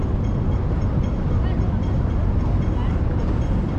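Steady rumble of city road traffic at a street crossing beneath a flyover, with faint short high pips recurring about every half second.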